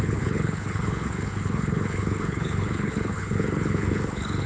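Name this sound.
cat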